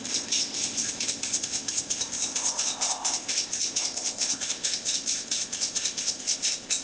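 Hand vegetable peeler scraping the skin off a raw potato in quick, even strokes, about four or five a second.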